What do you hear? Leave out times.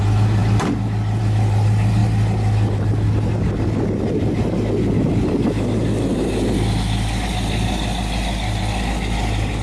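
1941 Chevrolet pickup's engine idling steadily, a constant low hum with no change in speed.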